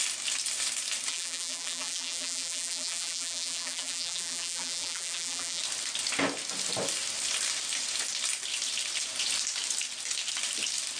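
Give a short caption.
Flour-coated chicken pieces shallow-frying in oil in a nonstick frying pan: a steady sizzle thick with fine crackling, as wooden chopsticks turn the pieces now and then.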